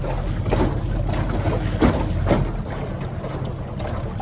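Boat moving on a river: water sloshing and splashing against the hull in several short bursts, over a low steady rumble.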